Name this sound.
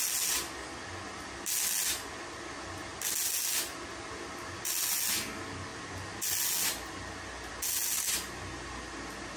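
welding arc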